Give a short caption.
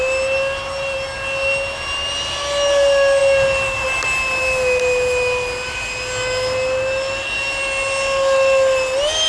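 64 mm electric ducted fan of a FreeWing F-35 Lightning II RC model jet in flight: a steady high whine whose pitch rises and falls as the throttle and the plane's passes change.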